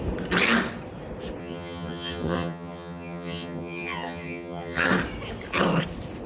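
An animal giving four short, hoarse calls, the loudest about four and a half seconds in.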